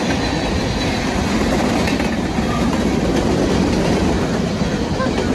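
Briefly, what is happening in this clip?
Covered hopper cars of a freight train rolling past close by.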